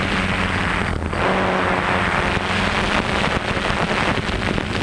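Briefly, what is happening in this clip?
Electric motors and propellers of a camera-carrying radio-controlled aircraft, a steady hum made of several tones that shift in pitch now and then as the throttle changes, with wind rushing across the microphone.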